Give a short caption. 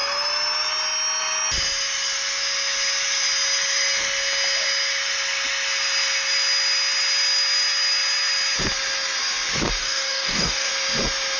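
Small electric air pump spinning up.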